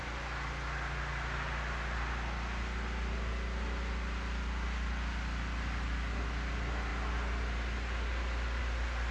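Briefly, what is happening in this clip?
A 1996 Honda CBR600's inline-four engine running steadily at idle, with a deep, even rumble.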